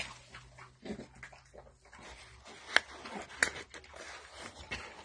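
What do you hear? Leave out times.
Crumpled newspaper rustling and crackling in irregular short bursts as a beagle puppy sniffs and noses through it.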